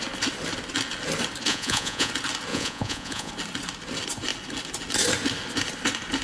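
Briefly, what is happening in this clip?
Crushed ice being chewed and crunched in the mouth, a dense run of irregular crunches, with a metal spoon scooping ice from a steel pot.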